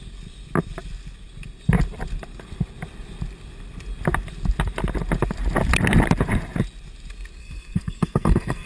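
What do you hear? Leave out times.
Mountain bike rolling down a dry dirt trail strewn with leaves.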